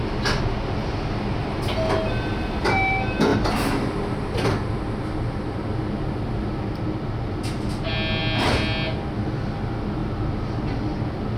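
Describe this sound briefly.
Marine Liner electric train standing at the platform with its sliding doors closing before departure.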